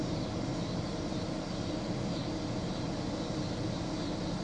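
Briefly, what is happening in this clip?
A steady rushing noise with a constant mid-pitched hum, and a few faint ticks.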